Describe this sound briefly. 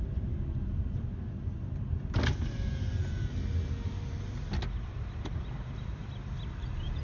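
Low, steady rumble of a car heard from inside its cabin, with a few sharp clicks scattered through it.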